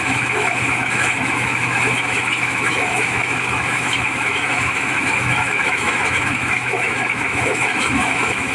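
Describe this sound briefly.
Mobile corn sheller running steadily under load, its diesel engine driving the threshing drum as unhusked corn cobs are fed in and shelled, one loud unbroken machine din.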